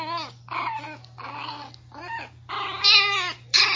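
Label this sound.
dog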